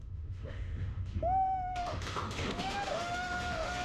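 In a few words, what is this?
taser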